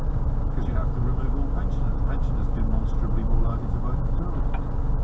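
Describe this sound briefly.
Lorry's diesel engine idling steadily, heard inside the cab, with faint radio speech underneath.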